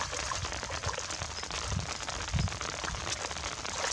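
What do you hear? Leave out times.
Rain falling steadily on shallow floodwater and grass, a dense patter of drops, with occasional splashes as hands and feet stir the water.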